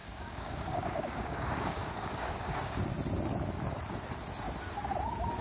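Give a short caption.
Wind rushing over the microphone and skis hissing and scraping on packed snow during a downhill run: a steady, even noise with no breaks.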